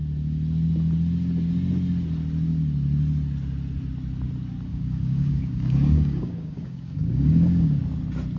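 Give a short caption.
Toyota FJ Cruiser's V6 engine labouring up a steep, rutted off-road hill, its revs rising and falling over the ruts and growing louder as it approaches.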